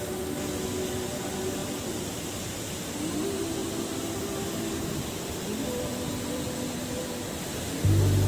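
Steady rushing roar of a waterfall and river water. Faint held tones glide up every few seconds behind it, and a loud low droning sound comes in near the end.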